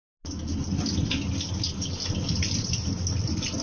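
Tap water running into a sink as a steady hiss with faint ticks and splashes, starting after a moment of dead silence at the very beginning.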